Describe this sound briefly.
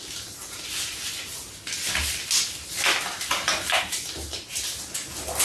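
Paper rustling and crinkling as sheets of yellow craft paper are folded and creased by hand, in irregular short rustles.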